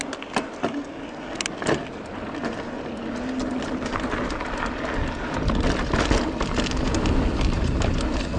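Polygon Siskiu T7 mountain bike rolling downhill on a dirt trail: tyres crunching over the ground and the bike rattling and clicking over bumps. Wind buffeting the microphone grows stronger about halfway in as speed builds.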